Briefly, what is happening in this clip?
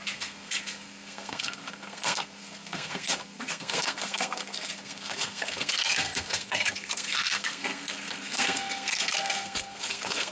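Cardboard wheel covers being handled and pulled off mountain bike wheels: scattered rustling, scraping and sharp knocks and taps, over a low steady hum.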